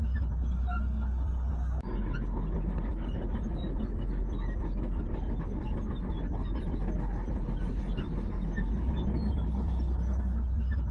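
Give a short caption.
Heavy diesel earthmoving machinery running steadily with a deep engine rumble. The tone and low hum change abruptly several times.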